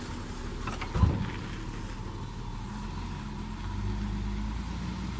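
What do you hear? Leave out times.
Diesel dump truck engine running steadily as the truck pulls away.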